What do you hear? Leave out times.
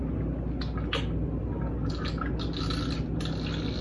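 A person gulping a drink from an insulated water bottle.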